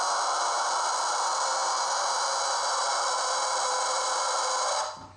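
Rubber screaming chicken toy blown through an attached straw, giving one long, loud scream that stops about four and a half seconds in.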